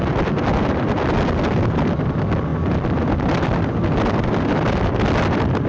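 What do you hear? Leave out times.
Wind buffeting the microphone of a moving vehicle, loud and gusty, over the steady rumble of road and traffic noise.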